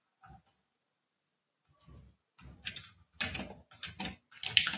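Typing on a computer keyboard: irregular runs of key clicks, a few about half a second in, then denser from about two seconds in.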